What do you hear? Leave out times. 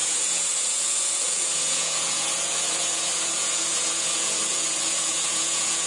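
Syma S107G mini coaxial remote-control helicopter in flight, its small electric motors and twin rotors running steadily with a high whir.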